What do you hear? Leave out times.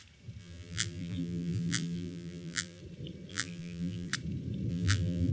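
Sperm whale clicks.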